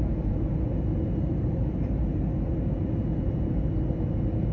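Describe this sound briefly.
Aircraft in flight heard from inside the cabin: a steady, loud roar of engines and rushing air with a few faint steady hums.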